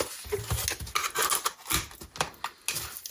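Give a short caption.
A cardboard mailing box being torn open by hand: scattered scrapes, rustles and small tearing sounds of cardboard and paper.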